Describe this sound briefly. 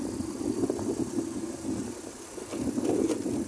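Motorcycle engine running while riding, heard from the rider's position with road and wind noise; the level swells and dips.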